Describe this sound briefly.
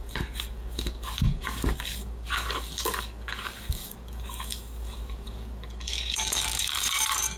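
A plastic bench scraper cutting and scraping through a crumbly flour, cocoa and butter mixture in a glass bowl, with scattered sharp taps of the scraper against the glass.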